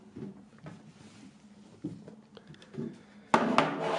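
Handling of a metal tin box: a few faint clicks, then a sudden louder knock and rattle about three and a half seconds in as the tin is moved over the table.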